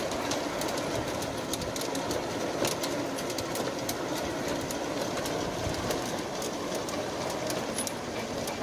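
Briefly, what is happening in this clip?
Slatted dog treadmill running steadily under a pit bull's trot: a constant rolling hum with a rapid, continuous clatter of the slats.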